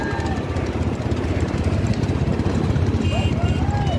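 Motorcycle engines running at speed with heavy wind noise on the microphone, and men shouting over them toward the end.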